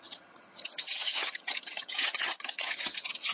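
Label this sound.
trading cards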